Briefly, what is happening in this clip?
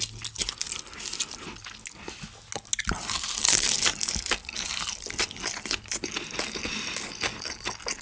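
Close-miked chewing of a mouthful of yeolmu bibimbap (rice mixed with young radish kimchi, bean sprouts and cabbage), with many small wet crunches and mouth clicks.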